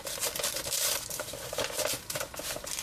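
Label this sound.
wrapping paper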